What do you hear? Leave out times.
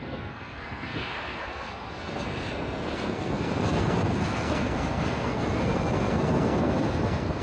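Jet engines of a Southwest Airlines Boeing 737 on low final approach, passing overhead.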